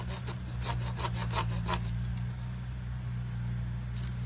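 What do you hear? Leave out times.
Steady high insect chorus over a low steady hum.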